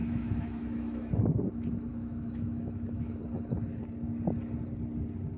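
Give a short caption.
A road roller's diesel engine running steadily at a constant pitch, with wind buffeting the phone's microphone and a few light knocks.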